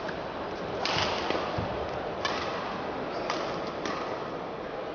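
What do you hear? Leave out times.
Badminton rackets striking a shuttlecock in a doubles rally.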